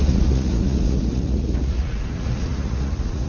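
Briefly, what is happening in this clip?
Sound-design rumble for solar flare footage.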